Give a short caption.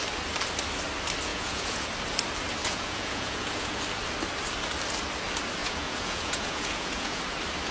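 Steady rain falling.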